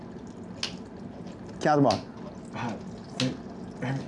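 Vodka poured from a glass bottle into a stainless steel mixing tin half-filled with ice, a faint steady trickle. A sharp click sounds about a second in and another near the end.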